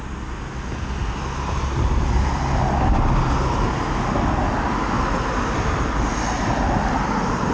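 A vehicle passing by: a rumble and hiss that swells to a peak about three seconds in, then slowly fades away.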